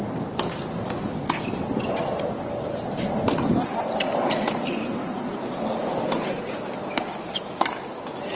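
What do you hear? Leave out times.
Tennis ball struck by racquets in a rally on a hard court: sharp pops at irregular intervals, over a steady background of indistinct voices.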